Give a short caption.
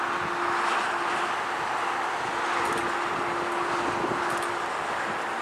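Distant jet airliner engines running on a Boeing 737-9 MAX, heard as a steady rushing noise with a faint hum.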